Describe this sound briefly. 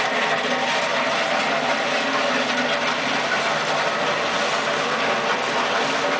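Mustang 2076 skid steer loader running, a loud, steady mechanical noise with a whirring, gear-like edge that does not let up.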